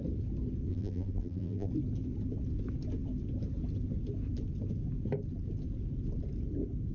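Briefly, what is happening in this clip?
Boat engine running steadily, a low rumble with an even hum, with faint small clicks scattered through it.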